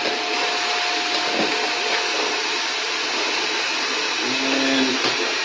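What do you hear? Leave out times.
Upright vacuum cleaner running steadily, its hose sucking the air out of a foil food-storage bag before sealing.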